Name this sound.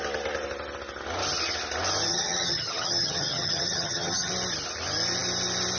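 string trimmer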